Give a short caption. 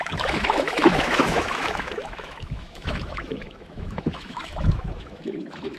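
Wind buffeting the microphone and lake water lapping at the boat.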